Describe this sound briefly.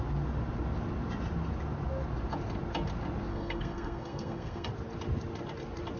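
Hands working a brake caliper and tools: scattered light clicks and handling noise.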